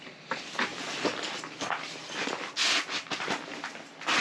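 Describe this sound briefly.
Boots crunching and scuffing on slushy ice in irregular steps, with the rustle of a nylon winter suit, as a person walks across an ice fishing shelter floor and sits down.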